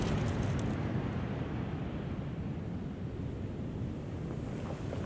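Ocean surf washing up the beach, with wind buffeting the microphone.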